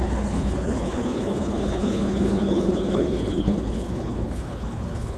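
Motor vehicle engine rumble with a steady hum that fades out about three and a half seconds in.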